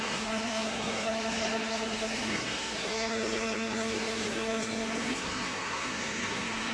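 Hydraulic horizontal baler running: a steady machine hum and hiss with several steady tones, which shift about two and a half seconds in and again about five seconds in.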